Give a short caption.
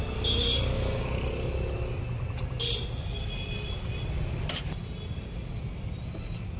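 Street traffic noise: a steady low rumble.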